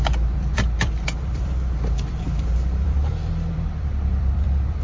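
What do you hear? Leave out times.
Car driving slowly, a steady low engine and road rumble heard from inside the cabin.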